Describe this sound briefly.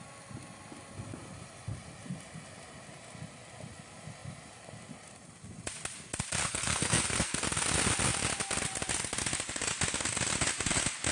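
Firework fountain spraying sparks with a steady hiss.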